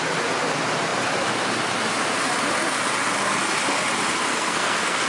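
Model freight train running on its track, a steady rolling rumble of wheels on rail.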